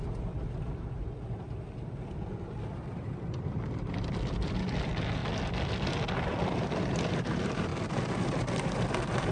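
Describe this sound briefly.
Automatic car wash heard from inside the car: water and foam spraying and washing equipment working over the windshield and body, a steady low rushing noise.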